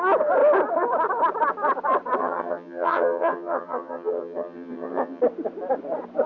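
A man crying out in pain as his tooth is yanked out, with other men laughing around him. The wordless yelling and laughter start suddenly and keep going in quick, broken bursts.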